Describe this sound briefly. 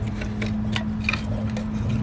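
Cooking pots and utensils knocking and clinking now and then.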